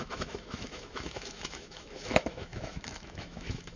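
Diamond painting canvas with its thick plastic cover sheet being handled and unrolled, giving soft, irregular crinkling and crackling.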